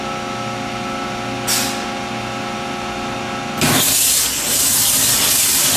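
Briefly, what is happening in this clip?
A water-cooled stone-cutting machine (bridge saw with CNC spindle) running with a steady hum.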